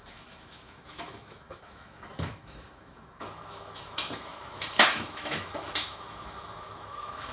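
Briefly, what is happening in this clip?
Whirlpool WFO3P33DLXUK dishwasher running its 65 °C main wash.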